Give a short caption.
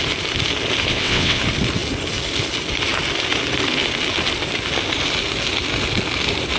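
Dog scooter's wheels rolling over a gravel track: a steady gritty noise full of tiny clicks.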